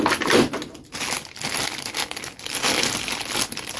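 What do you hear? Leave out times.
Clear plastic wrapping bag crinkling and rustling as it is handled and pulled off a toy part.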